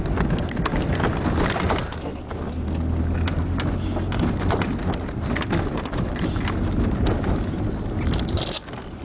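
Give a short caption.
Car driving over wet, badly potholed asphalt, heard from inside the cabin: a constant rumble of road and tyre noise, broken by frequent knocks and jolts as the wheels drop into the potholes.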